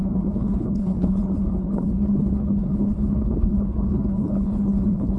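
Steady low rumble of a bike riding along a paved street, with a constant low hum running under it.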